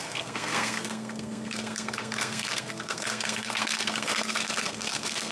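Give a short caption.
Foil-lined ration pouch crinkling and rustling as dry instant noodles are tipped out of it into a metal mess tin.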